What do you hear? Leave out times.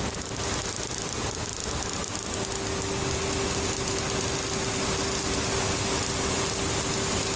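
Running 1983 Colines 200 bubble film extrusion line: a steady dense hiss of machinery with a faint steady hum.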